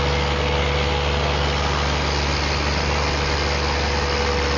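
Diesel engines of two tractors, a Swaraj and a Sonalika, running hard and steady under full load as they pull against each other in a tug-of-war, with a steady high whine over the engine note.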